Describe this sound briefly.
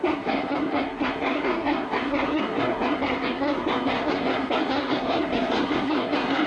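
Western Maryland 734, a 2-8-0 Consolidation steam locomotive, working with a rhythmic exhaust beat and rail clatter that grows louder as it approaches.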